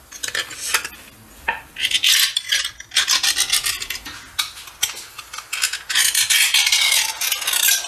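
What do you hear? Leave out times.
Ring-pull lid of a metal Spam tin being opened with a spoon levered through the ring.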